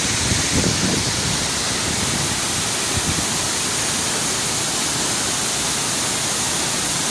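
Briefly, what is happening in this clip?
Steady rushing roar of a tall waterfall in heavy flow, swollen with typhoon rain.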